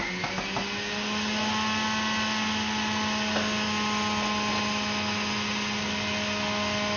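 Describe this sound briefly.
Electric centrifugal juicer running with a steady motor whine.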